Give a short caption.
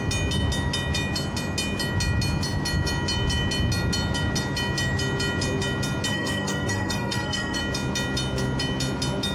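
Railroad crossing warning bell ringing on and on in a rapid, even ding.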